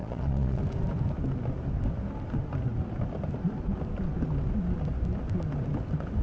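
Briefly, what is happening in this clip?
Steady rain with a low rumble under it, mixed as a rainy-night ambience. Beneath the rain a faint, muffled sound glides up and down in pitch.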